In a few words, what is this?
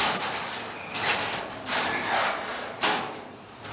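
garage door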